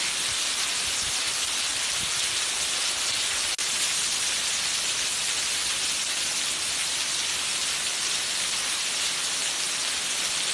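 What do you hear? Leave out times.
Heavy rain pouring down steadily and splashing onto a wet tiled patio and garden plants.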